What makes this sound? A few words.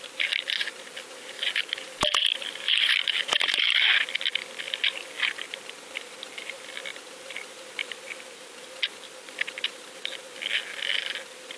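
underwater clicking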